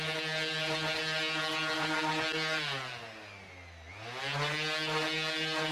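Corded electric random orbital sander running steadily with a buzzing hum as it sands the edge of a plastic motorcycle seat cover. About three seconds in, the motor winds down and drops in pitch, then speeds back up a second later and runs steadily again.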